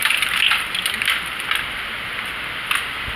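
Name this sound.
handling noise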